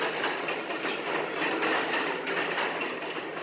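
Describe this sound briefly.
New York City subway train running past along the station track, a steady mechanical hum under a clatter of wheels over the rails.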